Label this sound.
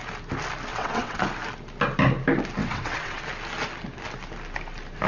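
plastic packaging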